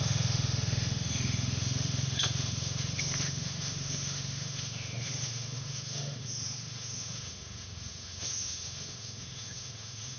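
A motor vehicle's engine running steadily and fading away, with a few short high chirps and one sharp click about two seconds in.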